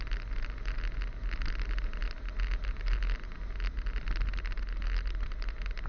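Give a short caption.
A car driving steadily along a paved road: continuous engine hum and tyre noise over a low rumble, with the engine note shifting slightly now and then.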